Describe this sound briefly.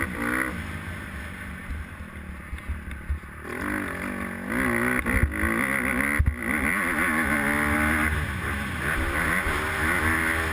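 Honda motocross bike engine revving up and down as it is ridden around a dirt track, its pitch rising and falling again and again with the throttle.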